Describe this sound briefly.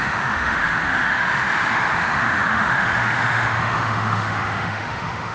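A car passing close by on the road.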